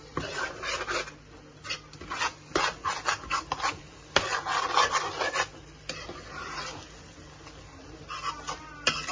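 A spoon or spatula scraping and stirring food in a cooking pot, in uneven bursts of short strokes. Near the end comes a quick run of sharper knocks against the pot.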